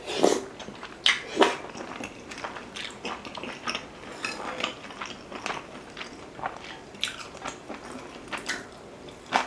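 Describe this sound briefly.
Close-miked eating of beef-rib soup, glass noodles and green onion kimchi: chewing and biting with many short wet mouth clicks.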